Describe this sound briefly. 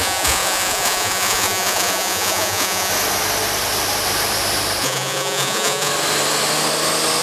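Turbocharged BMW E46 engine on a chassis dyno. It idles.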